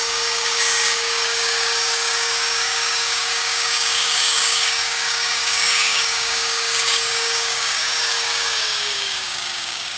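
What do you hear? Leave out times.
Handheld electric angle grinder running steadily with a constant whine.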